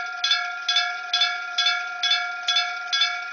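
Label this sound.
crossing bell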